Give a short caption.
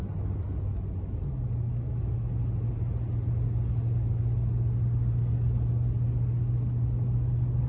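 Cabin noise of a car driving at highway speed: a steady low drone from engine and tyres over a rushing road noise.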